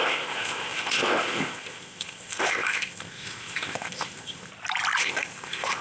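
Shallow pond water splashing as bamboo polo fish traps are thrust down into it and hands reach in through them, in four separate bursts of splashing about a second or more apart.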